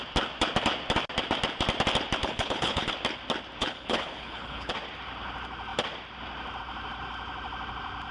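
Gunfire in an exchange of shots: rapid cracks, several a second, for about the first four seconds, then single shots at intervals and a few more near the end. A steady high-pitched tone runs underneath from about halfway.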